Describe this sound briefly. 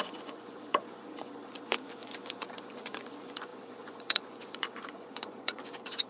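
Steel mason's trowel scraping and spreading wet mortar on a concrete footing and around cement blocks: a run of irregular scrapes and sharp clicks of metal on concrete and block.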